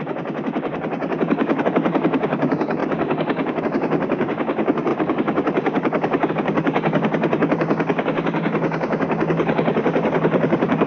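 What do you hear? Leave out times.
Helicopter rotor sound, a rapid steady beating of the blades.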